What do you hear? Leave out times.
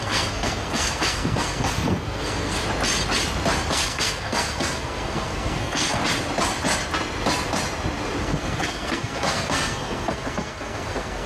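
Diesel-hauled container freight train pulling out and rolling past.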